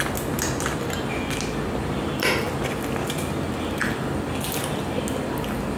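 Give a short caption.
Close-up mouth sounds of a person eating soft chocolate cake: chewing with scattered sharp lip smacks and mouth clicks over a steady hiss.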